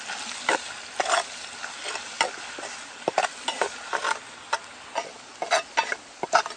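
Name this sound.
frying food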